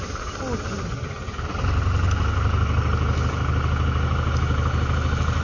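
Fiat 640 tractor's diesel engine running a wheat thresher, a steady low drone. About one and a half seconds in it becomes louder and fuller and then holds steady.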